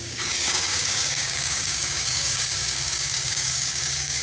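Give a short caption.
Egg-dipped tikki patty sizzling as it fries in oil on a hot flat griddle.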